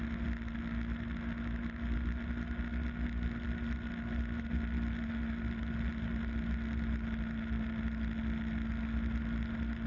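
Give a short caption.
Yamaha Apex snowmobile's four-stroke four-cylinder engine running at a steady cruising speed. It makes a constant drone with an unchanging hum and a low rumble underneath.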